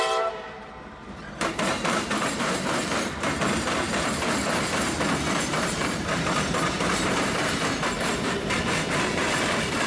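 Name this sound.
train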